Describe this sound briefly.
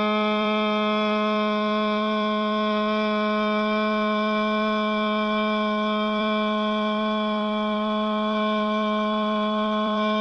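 A man's voice holding one long sung note at a steady pitch, starting at once and kept going without a breath, slowly getting a little quieter: an attempt at holding a single note as long as possible.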